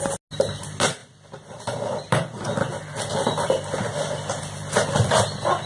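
Cardboard parcel box sealed with packing tape being handled and opened: irregular scratches, taps and knocks as the tape is picked at and cut.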